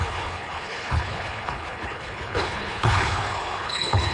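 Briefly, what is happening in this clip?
Basketball bouncing on a hardwood gym floor during bounce passes: a handful of separate sharp thuds.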